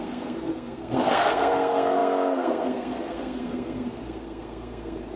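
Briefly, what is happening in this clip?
6.4-litre (392) HEMI V8 of a 2012 Chrysler 300 SRT8 through a Corsa Xtreme exhaust, idling and revved in place.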